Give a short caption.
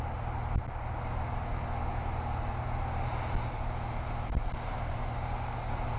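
Cessna 180's six-cylinder Continental O-470 engine and propeller running steadily at high power on a low, high-speed pass.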